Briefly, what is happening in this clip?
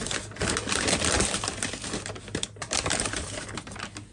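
Paper bag crinkling and rustling in quick bursts as donuts are taken out and set on a ceramic plate.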